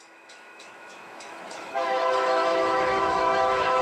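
Locomotive air horn on an approaching Union Pacific freight led by an EMD SD70M, starting suddenly about one and a half seconds in and holding one steady chord of several notes. Before it, faint rapid dinging, about three strikes a second, under a low rising rumble.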